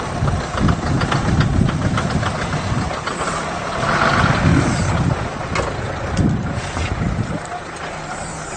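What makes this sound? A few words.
SUV engine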